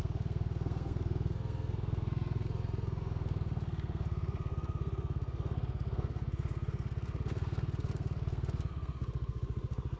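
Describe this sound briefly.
Motorcycle engine running steadily while riding, a continuous low hum.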